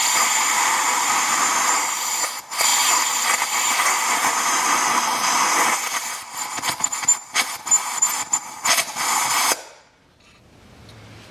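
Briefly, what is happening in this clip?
Compressed-air blow gun hissing as it blows dirt out of the diesel engine's injector wells.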